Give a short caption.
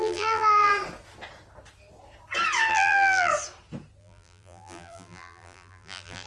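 Two toddlers squealing and babbling in high voices.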